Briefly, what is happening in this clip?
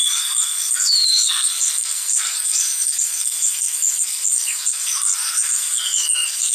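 Natural outdoor ambience: a steady, high, rapidly pulsing insect trill.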